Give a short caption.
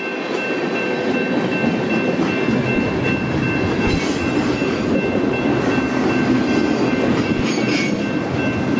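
Freight cars (tank cars, covered hoppers and boxcars) rolling past close by: a steady rumble and clatter of steel wheels on the rails, with a steady high-pitched tone over it and brief bursts of higher hiss from the wheels now and then.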